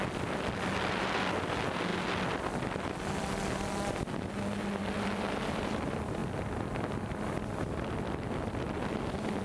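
Steady hum of a small multirotor drone's motors and propellers, heard from the camera it carries, with a low tone that swells and fades a little as the craft manoeuvres and a rushing hiss of wind on the microphone.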